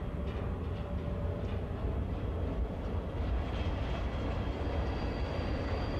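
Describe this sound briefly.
Union Pacific tie train rolling by on the rails, its rumble and wheel noise growing steadily louder.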